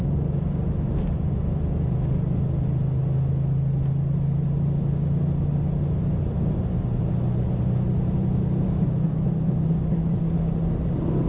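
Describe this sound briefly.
Boeing 737-800 on its takeoff roll heard from the flight deck: a loud, steady rumble of the CFM56 engines at takeoff power together with the wheels on the runway.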